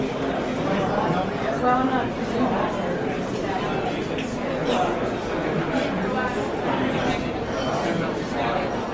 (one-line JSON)
{"title": "Safeco Cafeteria - Cafeteria", "date": "1998-10-26 11:37:00", "description": "The sound level gradually builds as a big corporate lunch room fills up. What begins as individual diners morphs into an amorphous sea of white noise, a comforting wash of undifferentiated humanity.\nMajor elements:\n* Patter\n* Dishes, glasses and silverware\n* Chairs and trays\n* Ice dispenser\n* Microwave ovens\n* A cellphone\n* One diner realizes she's being recorded", "latitude": "47.66", "longitude": "-122.31", "altitude": "62", "timezone": "America/Los_Angeles"}